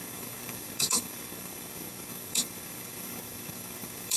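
Four computer mouse clicks over near-silent room tone: a quick pair about a second in, another a second and a half later, and one near the end.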